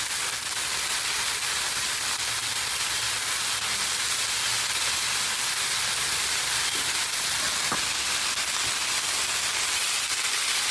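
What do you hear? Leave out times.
Broccolini and chicken breasts sizzling steadily on an oiled flat-top griddle.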